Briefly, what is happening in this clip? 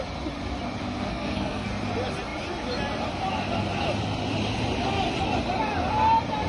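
Heavy truck engines running steadily as lorries move through mud, with several people's voices calling out over them.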